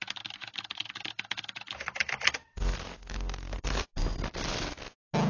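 Rapid computer keyboard typing for about three seconds. It then gives way to loud, choppy noise bursts with a deep low end that stop and start abruptly, with two short silent gaps.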